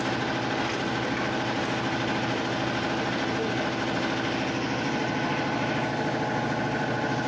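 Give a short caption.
A motor running steadily with a constant hum.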